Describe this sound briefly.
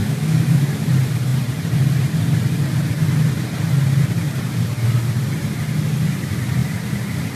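A steady low hum throughout, with light rustling of a stiff brocade fabric being shifted and smoothed by hand.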